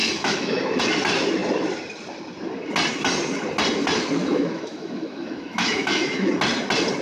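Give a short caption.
Passenger train behind an EP07 electric locomotive passing close by: a loud steady rush of wheels on rail.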